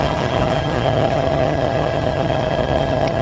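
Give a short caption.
Passenger helicopter in cruising flight heard from inside the cabin: a steady, loud drone of rotor and turbine engines with several constant whining tones over it.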